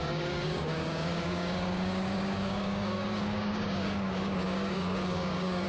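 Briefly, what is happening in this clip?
A 125cc micro sprint car engine running hard at high revs under racing load. Its pitch dips and climbs back several times over the stretch as the car goes through the turns.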